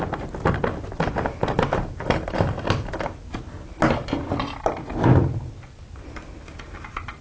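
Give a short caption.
Phillips screwdriver backing the screws out of a plastic switch enclosure: quick, irregular small clicks and ticks of the tool and screws.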